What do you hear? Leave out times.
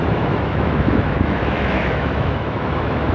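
Motorbike engine running steadily while riding along a road, with air rushing past the microphone.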